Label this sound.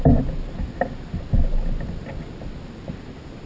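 microlight trike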